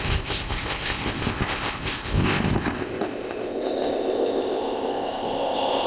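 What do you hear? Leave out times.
Nylon pump sack being used to inflate an Exped sleeping mat.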